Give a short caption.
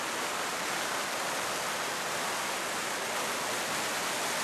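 Strings of firecrackers going off without a break, the bangs so close together that they merge into one steady, dense crackle.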